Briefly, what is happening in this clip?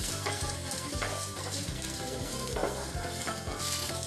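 Chopped garlic sizzling in hot oil in a small frying pan while being stirred, with occasional sharp taps of the stirring utensil against the pan. The garlic is frying toward golden brown for a tadka.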